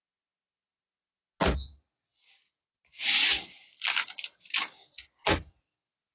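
Card binders being handled: a sharp thump nearly one and a half seconds in, a brief sliding rustle, then a few quick knocks and taps.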